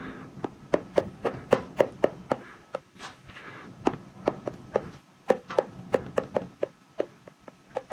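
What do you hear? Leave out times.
A stylus tip tapping on a tablet's glass screen.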